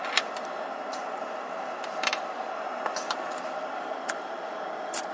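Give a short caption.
Rusty needle-nose pliers clicking as they are handled, worked open and shut and set down on a wooden table.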